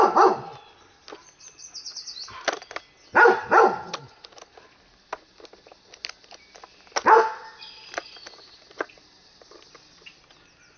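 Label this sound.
dog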